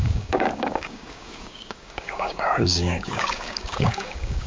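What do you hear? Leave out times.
Scattered knocks, taps and rustles from handling bait and a bamboo fishing rod in a plastic kayak, with an insect buzzing faintly and steadily through much of it.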